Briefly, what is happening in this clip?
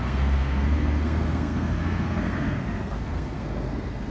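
Road traffic: motor vehicles passing close by, engine rumble and tyre noise rising as each goes past.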